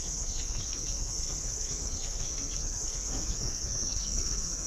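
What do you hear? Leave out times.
Insect chorus.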